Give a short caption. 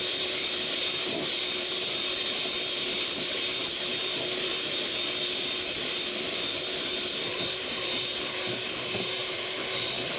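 Electric hand mixer running steadily, its beaters whisking eggs and sugar into sponge-cake batter in a glass bowl: a steady motor whine over a whirring hiss, with a few light knocks.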